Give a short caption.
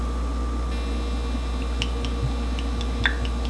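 Olive oil poured from a glass bottle into a saucepan: a scatter of faint soft ticks and drips.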